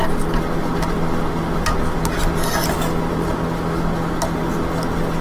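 Rubber band being stretched and hooked around a small 3D-printed plastic catapult by hand: scattered light clicks and brief rubbing of the plastic parts, over a low steady hum.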